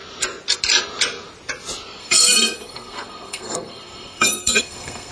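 Metal clicks and clinks from tools and a ruler being handled on a band resaw's guide assembly during adjustment, irregular, with a louder ringing clink about two seconds in and another about four seconds in. A faint low hum sets in near the end.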